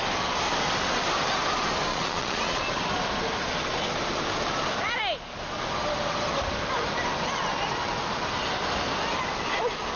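Steady rushing-water noise of an indoor water park's pool, with children's voices echoing faintly over it. A high, falling call sounds about halfway through, followed by a brief dip in the noise.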